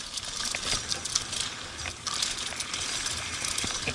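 Mountain bike rolling fast down a rocky dirt trail: tyres crunching over loose stones, with the bike rattling and clicking over the bumps and a steady rush of wind on the microphone.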